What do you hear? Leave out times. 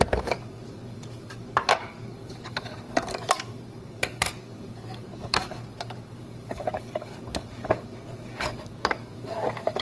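Hard plastic parts of a LAB-BOX film developing tank clicking and clattering as its lid is taken off and the film reel and other pieces are lifted out and set down on the countertop. Irregular sharp clicks and knocks come throughout, with short pauses between.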